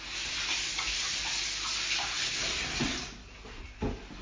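Water running from a kitchen tap in a steady hiss for about three seconds, then shut off, followed by a couple of soft knocks.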